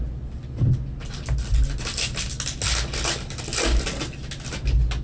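Foil wrapper of a football trading card pack torn open and crinkled by hand: a run of crackling rustles, loudest about four seconds in.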